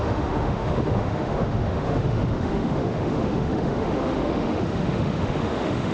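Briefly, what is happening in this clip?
Honda CBR600 F3 sportbike's inline-four engine running at riding speed under a dense rush of wind noise on the microphone.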